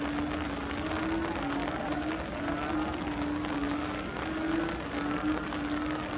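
Heavy torrential rain pouring down in a steady hiss, with a low wavering hum and faint whines that glide up and down.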